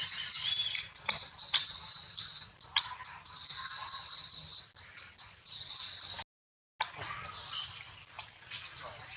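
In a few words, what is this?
insects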